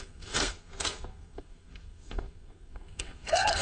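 Handling noise from a plastic Polaroid OneStep instant camera being picked up, turned and set down on a desk: irregular scrapes, rustles and clicks of the plastic body. A voice starts near the end.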